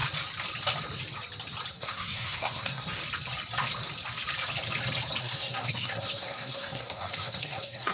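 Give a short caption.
Kitchen tap running steadily into a bowl in a steel sink, with splashing as hands wash chicken in the water.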